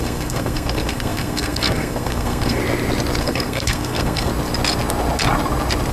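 Plastic parts of a Transformers Beast Hunters Optimus Prime action figure clicking and tapping softly as it is twisted and folded into vehicle mode, with a sharper click about four seconds in and another about five and a half seconds in.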